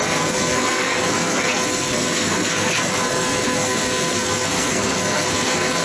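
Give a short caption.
High-velocity pet dryer blowing air through its hose onto a wet animal's coat to dry it after swimming: a steady loud rush of air over a constant motor whine.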